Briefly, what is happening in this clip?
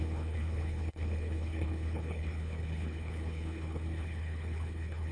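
Light single-engine airplane's piston engine heard inside the cabin.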